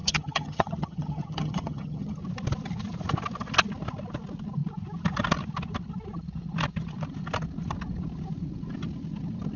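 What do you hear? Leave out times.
Irregular clicks, taps and knocks of hands and tools working on plastic dashboard panels and wiring, over a steady low hum.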